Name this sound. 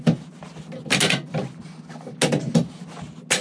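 bed frame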